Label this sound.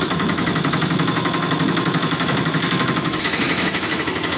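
toy vehicle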